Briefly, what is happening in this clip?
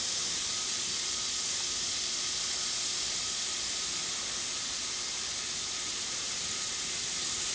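A cicada calling.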